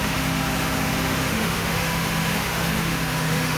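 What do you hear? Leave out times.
Motorboat engine running steadily under load while towing a wakesurfer, over a hiss of rushing water.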